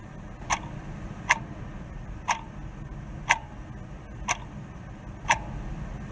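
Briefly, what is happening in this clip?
Steady, even ticking.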